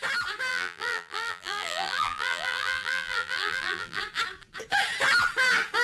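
Canned laughter: several high-pitched women's voices giggling and cackling in quick, overlapping peals, loudest in the second half.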